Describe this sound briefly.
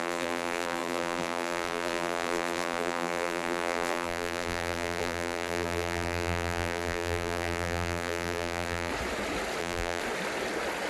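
Shallow, fast-flowing rocky stream rushing and gurgling over stones, a steady even rush of water.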